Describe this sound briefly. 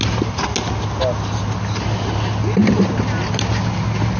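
Scattered sharp knocks of a softball being handled in infield practice, about six in all.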